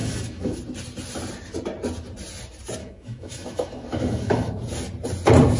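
Folded paper towel rubbing and scraping along the plastic upper rim of an Electrolux top-loading washing machine's tub, with light plastic knocks as the hand pushes it into the gap. A louder scuff comes about five and a half seconds in.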